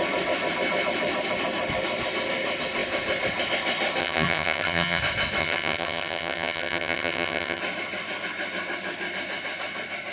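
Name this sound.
freight train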